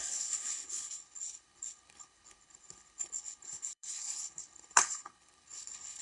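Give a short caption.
Paper tissue handled close to the microphone.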